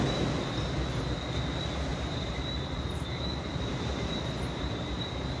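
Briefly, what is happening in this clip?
Night ambience.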